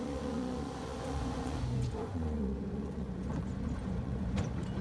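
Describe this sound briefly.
Dune buggy engine running hard at steady high revs.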